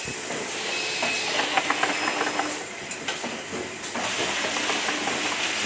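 Automatic case packing machine running: a steady mechanical hiss and conveyor rattle, with a quick run of clicks and knocks about one and a half seconds in as its mechanism moves the cake boxes into cartons.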